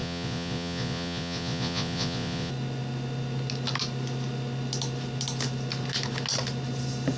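Computer keyboard keystrokes: a few light taps, then a pair of sharper presses about three and a half seconds in, a Ctrl+S shortcut, and a quick cluster of keystrokes a second later, the loudest near the end.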